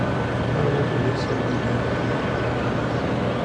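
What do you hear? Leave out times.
Steady low drone of a large container ship's engines and machinery as it passes close by, with a constant hum under an even rush of noise.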